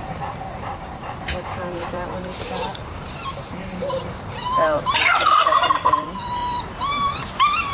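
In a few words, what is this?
puppy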